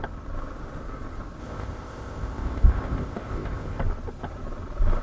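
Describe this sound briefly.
Yamaha Serow 250's single-cylinder engine running at low revs.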